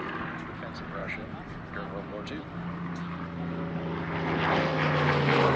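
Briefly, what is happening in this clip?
P-51D Mustang's Merlin V-12 engine and propeller passing low and loud.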